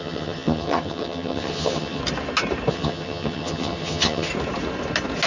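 Scattered light knocks and taps as books and small objects are handled and set down, about seven in all, several of them close together near the end, over a steady background noise.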